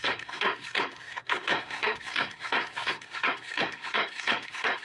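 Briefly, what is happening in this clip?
Homemade insect robot walking on two servo motors.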